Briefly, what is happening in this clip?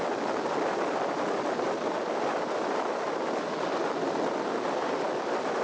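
Performance powerboat running at speed: a steady, loud rush of wind and water noise over a bow-mounted camera, with no change in pace throughout.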